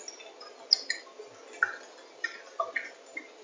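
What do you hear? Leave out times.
Typing on a computer keyboard.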